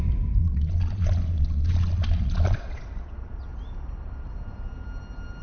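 Water trickling and dripping over a low rumble, cutting off abruptly about two and a half seconds in and leaving a quieter hush.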